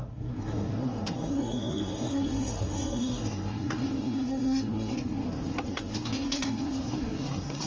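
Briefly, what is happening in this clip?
McNeilus rear-loader packer on an Autocar truck running its hydraulic compaction cycle. There is a steady drone from the truck's engine and hydraulic pump, and metal clanks and scrapes as the sweep panel and packer blade sweep the hopper and push the garbage into the body.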